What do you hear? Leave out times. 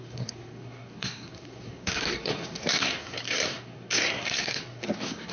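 Small plastic Lego pieces clicking and clattering against a hard tabletop as they are handled and shuffled about.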